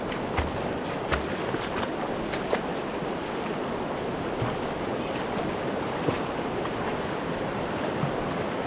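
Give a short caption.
Rushing mountain river water, a steady rush, with scattered light clicks and knocks.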